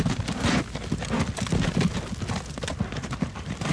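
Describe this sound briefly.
Horse-drawn wagon on the move: hooves clip-clopping steadily over a continuous low rumble of the wheels.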